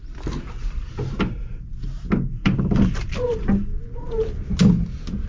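Glass sliding balcony door of a ship's cabin being unlatched and slid open: a quick series of clicks and knocks from the handle and the door in its track.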